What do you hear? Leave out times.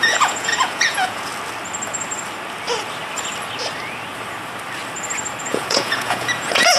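Dog squeaker toys squeaking as dogs chew them.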